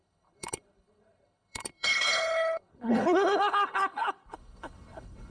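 Two short clicks, then a steady ding-like tone for under a second, followed by a short burst of human laughter, rapid and repeating.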